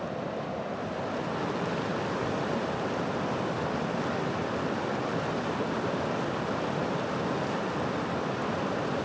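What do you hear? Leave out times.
Fast Alpine mountain river running high with snowmelt, rushing over boulders in a steady white-water roar.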